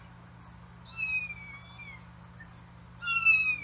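Kitten mewing in protest at being held still for eye and face cleaning: three high-pitched mews, each falling slightly in pitch, the last and loudest near the end.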